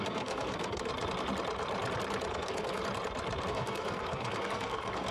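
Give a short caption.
Electric anchor windlass running, the chain rattling steadily over the gypsy and bow roller.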